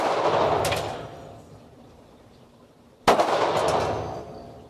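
Two shots from a Springfield Armory Champion Operator 1911 .45 ACP pistol, about three seconds apart, each ringing on for about a second in the enclosed indoor range. A short sharp clink comes a little under a second after each shot.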